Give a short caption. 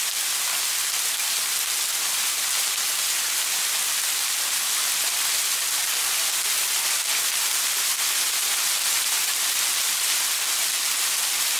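Steady rain falling, an even hiss dotted with small, sharp drop ticks.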